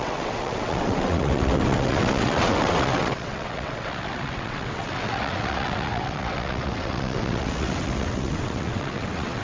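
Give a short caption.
Sea surf breaking on a beach with wind, the wash swelling and ebbing.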